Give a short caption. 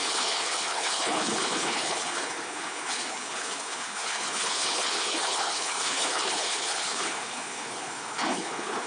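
Steady rush of running water, with a few faint low soft thuds.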